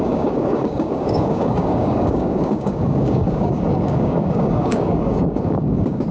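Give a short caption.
Vintage electric train of the Sóller railway running along the track: a steady rumble of wheels on rails with scattered clicks.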